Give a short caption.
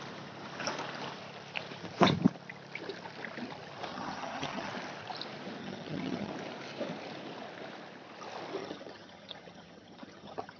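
Shallow sea water lapping and splashing irregularly.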